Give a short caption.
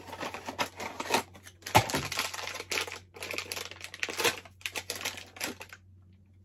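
A cardboard blind box and the foil bag inside it being opened by hand.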